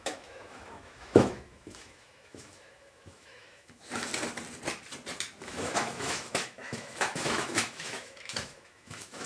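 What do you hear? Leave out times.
Plastic-wrapped bale of wood shavings being handled and opened: the plastic wrapping crinkles and tears and loose shavings rustle in irregular bursts.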